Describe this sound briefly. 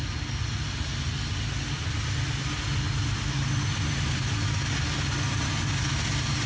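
Diesel freight locomotive's horn sounding two long blasts, one short and one long: the standard warning for a grade crossing ahead. Beneath and after it the locomotive's engine rumbles, growing steadily louder as the train approaches.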